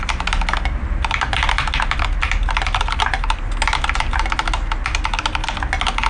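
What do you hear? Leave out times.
Mechanical keyboard typing on an Idobao ID80 with Krytox-lubed Turquoise Tealio 65g linear switches and SA-profile ABS keycaps.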